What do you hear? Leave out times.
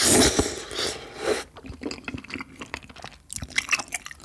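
Close-miked eating sounds: wet chewing and slurping of spicy tteokbokki with flat glass noodles and gopchang, with chopstick clicks, just after a shot of soju is downed.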